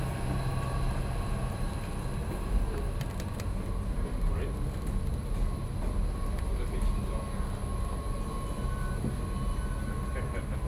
Xinzhuang Station, New Taipei City - In the subway station
Xinzhuang District, New Taipei City, Taiwan, 1 November, 20:24